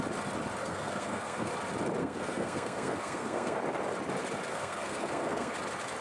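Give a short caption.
Tractor engine running steadily while its front-mounted hydraulic vine pre-pruning machine cuts through the canes, a dense, loud mechanical din with a steady low hum underneath.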